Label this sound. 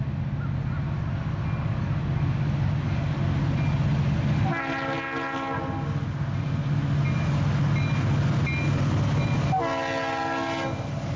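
freight train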